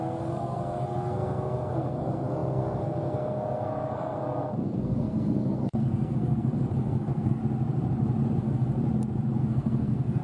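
A Dodge Challenger's engine accelerating hard down a drag strip, its pitch climbing with a gear change about one and a half seconds in. About four and a half seconds in, the sound cuts abruptly to a rougher engine running at a steady speed.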